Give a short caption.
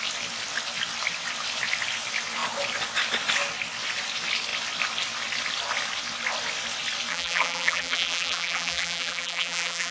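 Rohu fish steaks sizzling in oily masala in an aluminium karahi, with a metal spatula now and then clicking and scraping against the pan.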